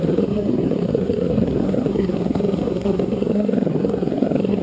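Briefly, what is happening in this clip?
Gas Gas dirt bike engine under way, its pitch rising and falling with throttle changes and gear shifts.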